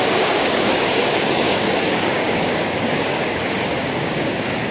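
Steady rush of a river in flood, its water high and fast after heavy rain.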